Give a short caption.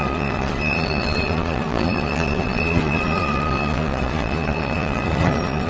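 A fleet of small AGV parcel-sorting robots driving across the sorting floor: a steady mechanical din with high whines that come and go.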